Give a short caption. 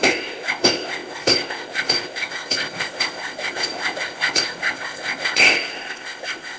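Steel being worked by hand.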